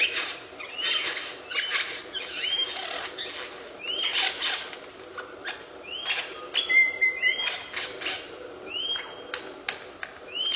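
Superb lyrebird singing a run of mimicked calls. Short hooked whistles that rise and bend over repeat about once a second, mixed with short scratchy notes, with a brief steady whistle a little past halfway.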